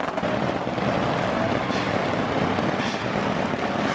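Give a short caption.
A long string of firecrackers going off: a dense, continuous crackle of rapid small bangs.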